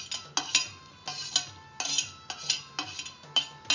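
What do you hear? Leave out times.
Metal spoon scraping chopped celery off a stainless steel plate into a steel mixing bowl.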